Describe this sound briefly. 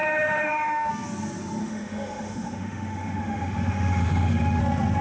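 FDNY fire truck's siren.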